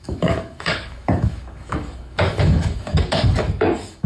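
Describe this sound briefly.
Laminate floorboards being handled and shifted by hand over underlay: scattered light scrapes and taps.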